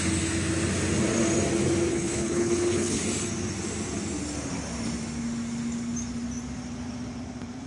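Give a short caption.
An engine running with a steady hum.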